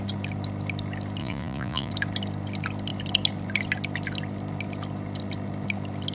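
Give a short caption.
Aquarium air bubbler sending up a constant stream of popping, gurgling bubbles over the steady low vibrating hum of a fish tank filter.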